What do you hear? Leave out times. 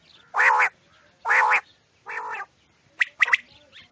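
Caged quails calling.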